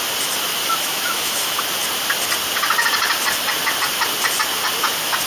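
An animal call, probably a bird's, over a steady outdoor hiss: a quick run of short chirping notes about halfway through that slows to a few separate notes a second and stops.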